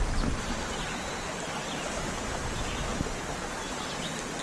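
Steady rush of a flowing creek.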